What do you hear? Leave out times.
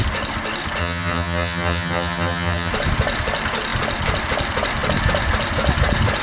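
Fowler 1PA stationary engine running on its carburettor with an even beat.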